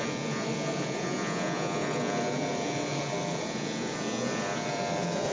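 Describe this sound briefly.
Handheld electric engraving pen buzzing steadily as its tip cuts into an acrylic plate; the engraver runs straight off the mains at 50 hertz, so moving it too fast makes it skip.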